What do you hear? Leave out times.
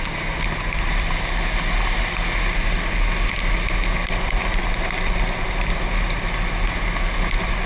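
Golf cart driving over a wet dirt road: a steady low motor-and-tyre rumble with wind buffeting the microphone, and scattered small clicks and knocks from bumps and rattles.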